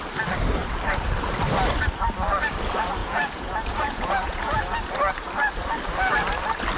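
A flock of geese honking, many short calls coming quickly and overlapping, over low wind and water noise.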